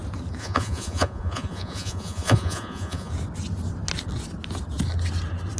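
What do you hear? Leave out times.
Scattered small clicks and scrapes of a screwdriver and hands working on a steering-column multifunction (turn signal) switch and its plastic housing.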